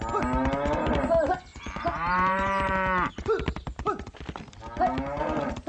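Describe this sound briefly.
Cattle mooing: several long lowing calls, one after another, over a steady rapid clicking clatter.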